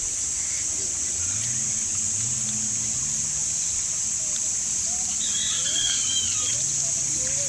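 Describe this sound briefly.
A steady, high-pitched insect chorus drones throughout over outdoor ambience.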